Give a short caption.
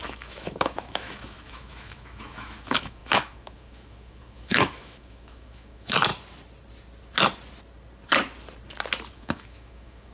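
A hand squeezing and poking thick slime.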